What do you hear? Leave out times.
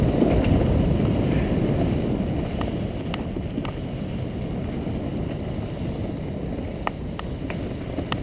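Mountain bike descending a leaf-covered forest trail.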